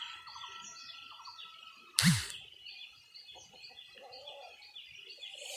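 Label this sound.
rooster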